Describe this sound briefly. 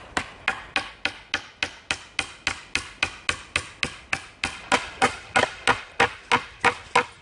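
A nail being hammered with an axe head into crossed dead-wood poles.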